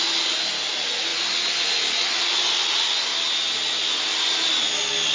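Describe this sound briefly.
Electric rotary polisher with a foam pad running steadily while buffing a car's painted door panel, its motor giving a steady high whine.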